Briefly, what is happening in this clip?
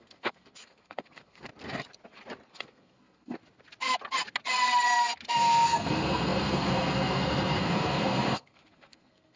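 Clinks, clicks and rattles of hand tools on metal car parts during drivetrain removal.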